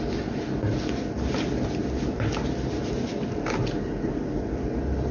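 Chicken pieces being tossed and coated in flour in a bowl: soft handling noise with a few light knocks against the bowl, three of them a second or so apart.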